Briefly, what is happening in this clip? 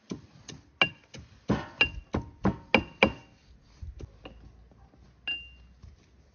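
Pestle pounding in a small mortar.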